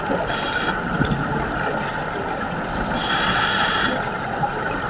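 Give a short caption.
Muffled underwater sound heard through a GoPro's waterproof housing: a scuba diver's regulator breathing.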